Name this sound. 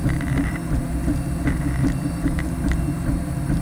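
3D printer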